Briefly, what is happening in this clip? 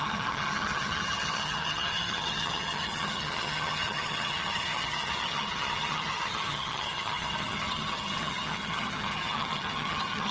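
Model railway diesel locomotive hauling a train of tank wagons past on the track: a steady mechanical running sound with tones that slowly rise and fall.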